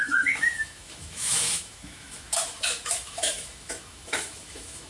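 A dog's short high-pitched whimper in the first second, then a brief rustle and a run of light clicking taps.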